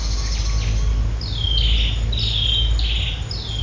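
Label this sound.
bird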